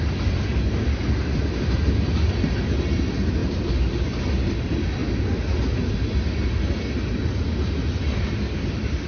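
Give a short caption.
Freight cars of a passing Norfolk Southern mixed freight train rolling by: a steady, loud rumble of steel wheels on the rails.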